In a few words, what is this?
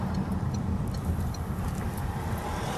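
car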